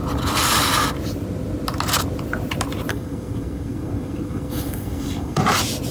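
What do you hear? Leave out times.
Clear plastic lip balm boxes being handled.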